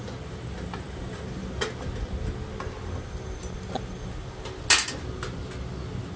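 Small metal clicks as a screwdriver backs screws out of the fuel pump mounting plate on a motorcycle fuel tank, with a louder clink about four and a half seconds in, over a low steady hum.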